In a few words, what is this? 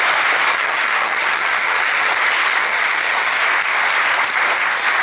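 applause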